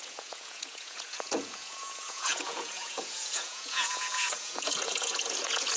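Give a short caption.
Rain hissing steadily on the water, with scattered drops and taps.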